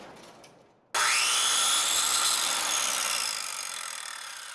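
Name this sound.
power tool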